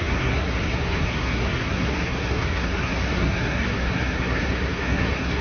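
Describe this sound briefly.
A distant 70-ton mobile crane's engine running steadily.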